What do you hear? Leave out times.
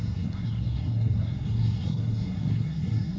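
A steady low mechanical hum from the fishing kayak.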